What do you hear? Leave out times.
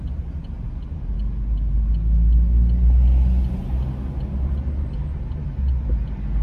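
Inside a car.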